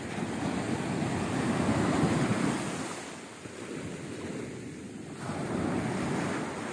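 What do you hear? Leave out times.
Indian Ocean surf: waves breaking in the shallows and foam washing up over the sand and back.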